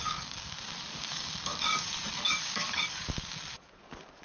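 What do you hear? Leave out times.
Chopped onions sizzling in a cast-iron skillet, with a spatula scraping and clinking against the pan several times as they are stirred.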